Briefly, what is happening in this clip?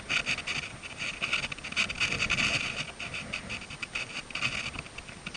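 Close rustling and scratching of hands tying a shoe's laces.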